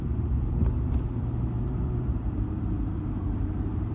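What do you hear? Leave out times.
Car driving, heard from inside the cabin: a steady low rumble of engine and road noise.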